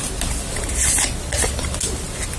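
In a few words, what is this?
trading cards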